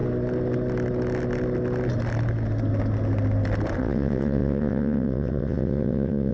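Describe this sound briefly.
Classic Mini's four-cylinder engine heard from inside the cabin under hard acceleration on track.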